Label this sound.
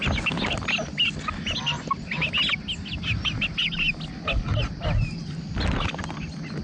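chicken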